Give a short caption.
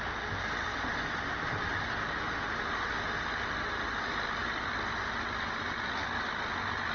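Terex TLB 740S backhoe loader's diesel engine running steadily under load while the backhoe arm digs and swings soil.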